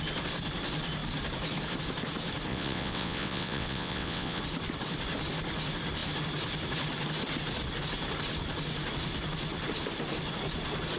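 1910 Swedish-built E2 steam locomotive running steadily along the line: a constant low rumble of the engine and its wheels on the rails, with faint steady high tones above it.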